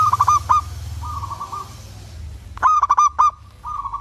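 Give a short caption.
Zebra dove (perkutut) cooing.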